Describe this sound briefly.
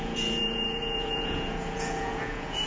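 New York City subway train standing at a station platform: a steady hum of several tones.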